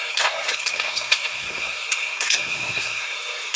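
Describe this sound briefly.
A steady hum with several steady tones.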